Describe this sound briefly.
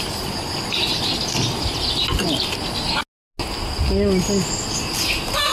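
Plastic packaging crinkling and pinwheel parts clicking as a ladybird pinwheel is unpacked and assembled, with one sharp click the loudest, over a steady high insect drone. After a brief dropout, a short pitched call sounds, like a fowl's.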